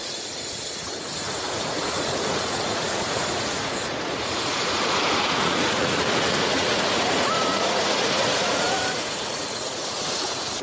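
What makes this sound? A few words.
surf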